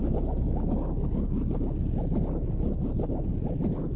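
Wind buffeting the microphone: a loud, low, fluttering rumble.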